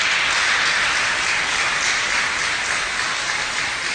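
Spectators in an indoor arena applauding, a patter of many hands that swells at the start and slowly dies away.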